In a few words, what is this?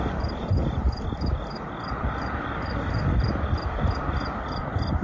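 insect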